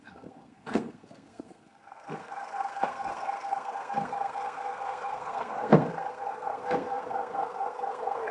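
Plastic harvest crates knocking as they are handled and set down, a few sharp knocks. From about two seconds in, a steady pulsing engine-like hum runs under them.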